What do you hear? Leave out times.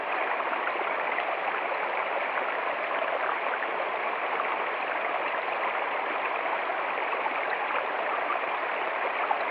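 Small rocky stream rushing and splashing over stones in a steady, even flow.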